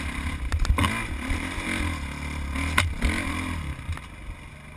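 Dirt bike engine revving up and down under varying throttle on rough trail, with a few sharp knocks about a second in and at three seconds. The throttle eases off and the engine quiets near the end.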